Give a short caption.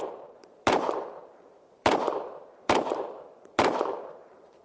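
Glock 34 9mm pistol fired in slow, steady succession.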